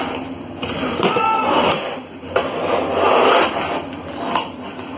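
Paper sheets rustling and a cardboard box being handled and folded shut, with a few sharp taps.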